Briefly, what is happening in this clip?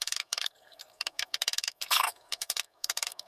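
Hand wood-carving work on a carved wooden flower: quick, irregular scraping and clicking of wood, with loose chips rattling. The strokes come in busy runs with a couple of quieter spells.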